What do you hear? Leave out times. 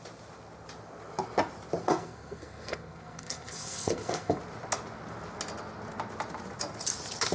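Hand tools, a steel combination square, tape measure and pencil, being handled on a plywood sheet as it is measured and marked: scattered clicks and knocks of tools set down on the wood, with a few short scraping rubs.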